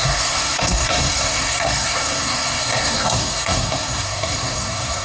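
Minced beef sizzling in a frying pan as it browns, stirred with a wooden spoon that knocks against the pan about six times.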